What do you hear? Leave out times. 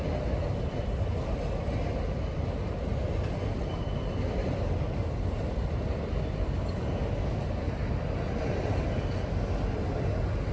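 Freight train of covered hopper wagons rolling past on a curve: a steady rumble of wheels on rail.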